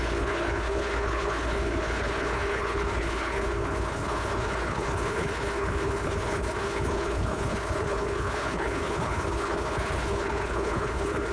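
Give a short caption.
Motorboat engine running steadily at speed while towing a banana boat, its pitch holding nearly even, with wind buffeting the microphone.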